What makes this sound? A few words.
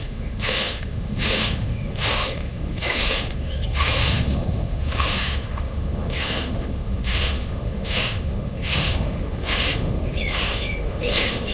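cow milking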